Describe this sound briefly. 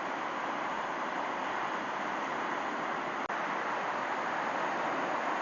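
Breaking surf: a steady, even rush of waves and whitewater, with no single crash standing out.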